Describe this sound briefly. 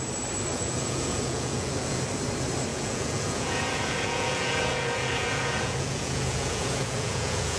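Diesel locomotives of an approaching BNSF train, their engines running with a steady low drone.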